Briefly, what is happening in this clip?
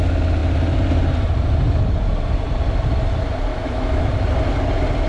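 Honda NC750X motorcycle's parallel-twin engine running on the move, a steady low drone that rises and falls slightly in pitch.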